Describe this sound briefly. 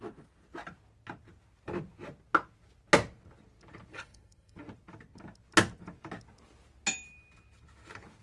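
Plastic interior trim panels on a Can-Am Maverick X3's centre console being worked loose with a screwdriver and by hand: scattered clicks and rubbing.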